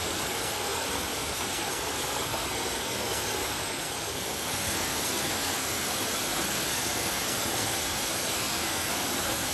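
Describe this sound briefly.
Waterfall pouring and splashing onto rocks.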